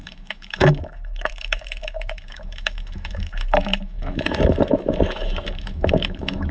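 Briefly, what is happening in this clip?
A speargun shot underwater.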